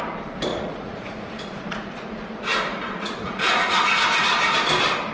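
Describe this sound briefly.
Burr being filed off the freshly cut end of a 50×50 mm aluminium profile by hand.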